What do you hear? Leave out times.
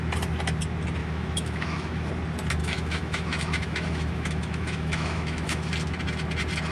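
Small metallic clicks, taps and scrapes of hand tools on RC car parts: a hex driver turning screws while the shock absorbers are fitted to the front suspension of a 1/8-scale Serpent Cobra SRX8 GT. A steady low hum sits underneath.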